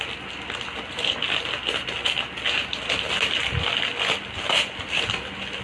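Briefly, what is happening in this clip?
Plastic packaging crinkling and rustling as a parcel is opened by hand, with irregular crackles and a few sharper snaps.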